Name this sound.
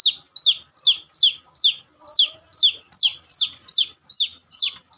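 chick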